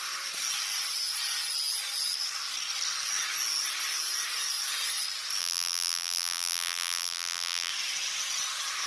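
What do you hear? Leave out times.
Angle grinder with a flap disc sanding the corners of a wooden stick round: a steady high motor whine over the rasp of the disc on the wood. The whine sags briefly a few times as the disc is pressed in.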